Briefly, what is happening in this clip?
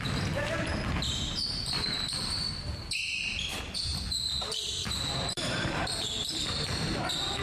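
Basketball bouncing repeatedly on a hardwood gym floor during live play, with players' voices calling out and the sound echoing in the large gym.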